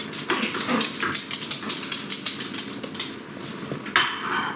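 Pomeranians' claws clicking on a laminate floor as the dogs trot about, in quick irregular ticks, with one short louder sound about four seconds in.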